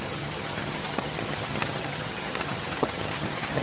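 Steady hiss with a few faint scattered clicks: surface noise of an old film soundtrack.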